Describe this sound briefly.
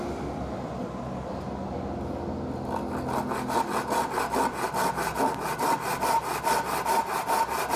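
Hand saw with freshly sharpened teeth cutting through a thick block of wood.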